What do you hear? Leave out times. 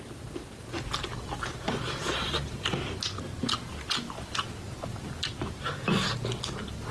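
A person chewing and biting food close up, mouth sounds throughout, with many sharp crunchy clicks scattered irregularly.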